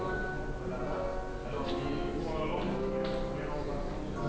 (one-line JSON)
{"title": "paris, la ferme du buisson, big stage", "description": "piano tuning on the big stage of the la ferme du buisson\ninternational cityscapes - social ambiences and topographic field recordings", "latitude": "48.84", "longitude": "2.62", "altitude": "90", "timezone": "Europe/Berlin"}